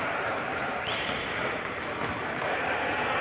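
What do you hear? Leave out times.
A basketball bouncing on a gym floor in a reverberant sports hall, a scatter of sharp thuds over steady background talk from players and onlookers.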